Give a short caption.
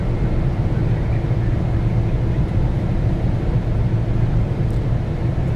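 Flight-deck noise of a Boeing 747 in the climb: a steady rush of air and engine noise with an even low hum, unchanging throughout.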